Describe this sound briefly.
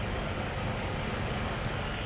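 Diesel engines of a heavy wrecker and a Volvo semi tractor running steadily under load during a winch-out, as the tractor is pulled and lifted back over a curb, with wind rushing on the microphone.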